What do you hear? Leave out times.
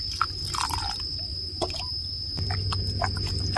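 Metal spoon stirring and scooping wet laab with snails in an enamel bowl: soft wet stirring sounds and small scattered clicks.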